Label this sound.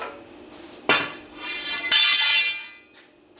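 plasma cutter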